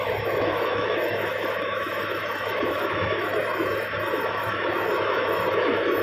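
Steady din of roadworks machinery and passing traffic, an even rushing rumble with no distinct strikes or pauses.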